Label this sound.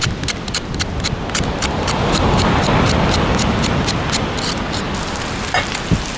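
knife scraping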